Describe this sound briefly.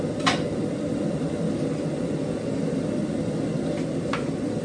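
Steady running noise of a blacksmith's forge, with a few sharp metallic clicks.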